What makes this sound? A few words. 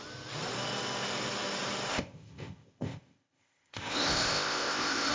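drill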